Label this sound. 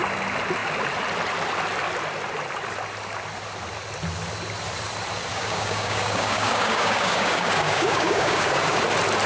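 river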